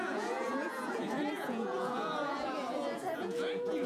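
Several people talking over one another, indistinct group chatter with no single clear voice; one voice draws out a long held sound near the end.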